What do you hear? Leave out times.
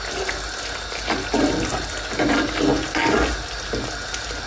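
Wooden spoon stirring rice through coconut-milk liquid in a cast-iron skillet: wet sloshing strokes in irregular bursts, over a faint steady background.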